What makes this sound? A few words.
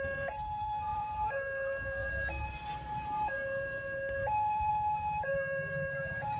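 crossing siren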